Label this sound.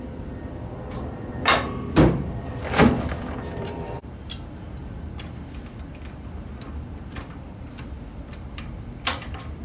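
metal tools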